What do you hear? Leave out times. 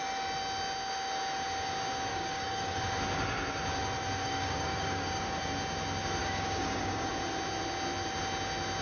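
Hydraulic pump unit running steadily with a high whine while the selector lever is held, driving the hoist that moves a suspended bulk bag across the frame.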